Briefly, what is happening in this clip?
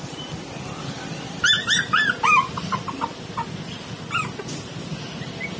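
Puppies yelping and whimpering.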